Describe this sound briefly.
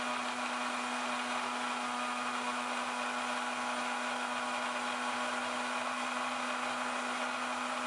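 Countertop juice blender motor running steadily at high speed, beating egg yolks, vinegar and oil into mayonnaise.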